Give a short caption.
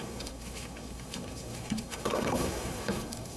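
Nitrile-gloved hands handling a metal throttle body on the engine intake and threading its mounting screws in by hand: scattered light clicks and taps of metal parts.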